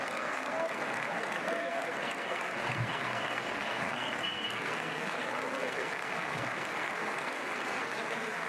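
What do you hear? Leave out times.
Audience applauding steadily throughout, with voices calling out over the clapping.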